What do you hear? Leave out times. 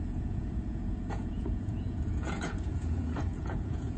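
Bobcat E35 mini excavator's diesel engine running steadily.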